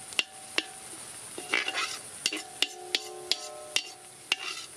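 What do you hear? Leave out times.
Steel ladle stirring and scraping chopped onions in an iron kadai, clanking repeatedly against the pan, while the onions sizzle in hot oil.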